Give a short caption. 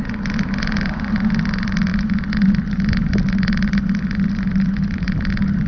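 Bicycle riding noise.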